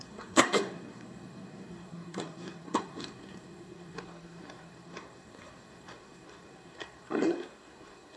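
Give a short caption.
Close-miked wet, sticky mouth and finger sounds of eating slimy raw aloe vera leaf gel: scattered small clicks and smacks.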